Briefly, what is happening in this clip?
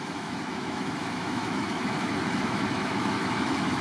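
Heavy diesel farm machinery running: a Fendt tractor hauling a Beco Super 2800 tipping trailer across the field.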